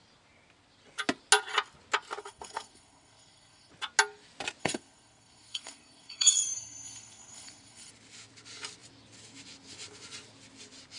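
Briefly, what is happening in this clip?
Wrench clicking on a car's oil pan drain plug in short bursts and a brief metallic ping.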